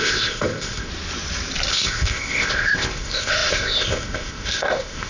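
Light metallic knocks and clicks as a steel pipe is handled and set into a cut-off saw's vise, the loudest about two seconds in, with quiet between them.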